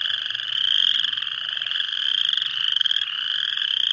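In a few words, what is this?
frog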